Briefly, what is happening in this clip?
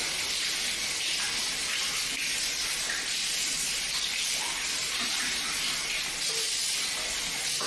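Water running steadily from a tap, with a few light clicks and knocks.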